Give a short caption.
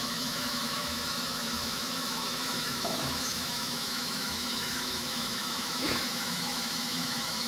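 High-level chain-pull toilet cistern refilling after a flush: a steady hiss of water running in through the fill valve.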